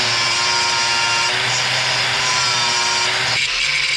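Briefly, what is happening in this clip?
Angle grinder spinning up and cutting into a steel knife blank clamped in a vise, its motor pitch wavering as the disc bites the steel.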